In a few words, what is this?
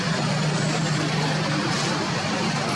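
baby monkey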